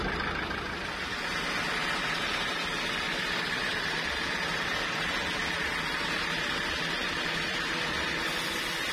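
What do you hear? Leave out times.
Homemade band sawmill running steadily, its blade cutting lengthwise through a large trembesi (rain tree) log.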